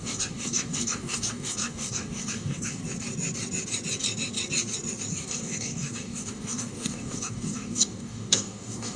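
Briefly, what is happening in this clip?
A 3V-steel knife blade stroked back and forth on a wet Shapton #5000 water stone worked with nagura slurry.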